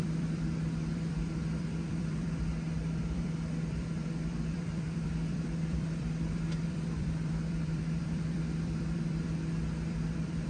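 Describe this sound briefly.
Boeing 737-700 cabin while taxiing, its CFM56-7B engines running at low thrust: a steady hum over a low, uneven rumble.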